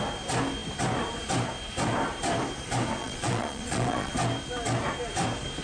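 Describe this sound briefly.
Canadian National 89, a 2-6-0 steam locomotive standing still.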